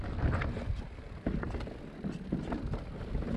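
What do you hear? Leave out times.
Mountain bike riding down rough singletrack: a continuous rattle and clatter of tyres, chain and frame over rocks and dirt, with wind buffeting the camera microphone.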